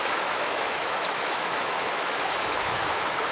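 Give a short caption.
Small river flowing, a steady rush of water over a shallow riffle.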